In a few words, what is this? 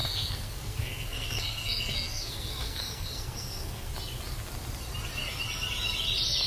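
bird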